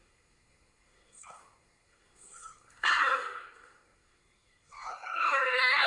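Indian Spitz puppy gives a couple of faint squeaks, then a single sharp bark about three seconds in. It follows with a long, drawn-out whining howl of about two seconds that dips, rises and falls in pitch, and starts another whine near the end.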